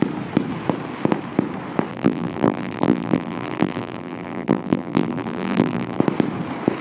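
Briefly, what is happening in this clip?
Fireworks display.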